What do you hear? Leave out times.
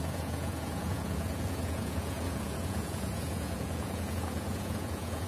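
Dump truck's diesel engine running steadily while its tipper bed lowers after dumping a load of sand.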